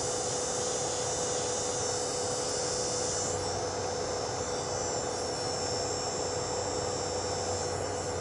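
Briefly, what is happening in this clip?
American Nails dust collector fan running steadily: an even whooshing hiss with a constant hum.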